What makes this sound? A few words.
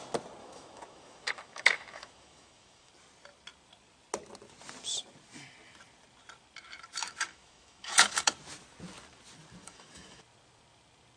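rifle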